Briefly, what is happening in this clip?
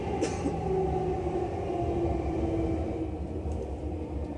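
209 series 1000-subseries electric commuter train heard from inside the car: the inverter-driven traction motors whine in several tones that slowly fall in pitch as the train slows into the station, over a steady rumble of wheels on rail.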